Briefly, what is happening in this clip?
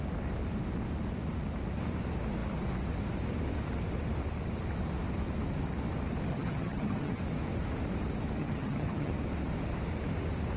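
Cessna 172's piston engine and propeller droning steadily in flight, mixed with wind rushing past a wing-mounted camera.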